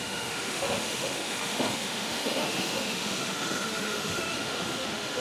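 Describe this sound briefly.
BR Standard Class 4 2-6-0 steam locomotive 76079 and its coaches running past close by.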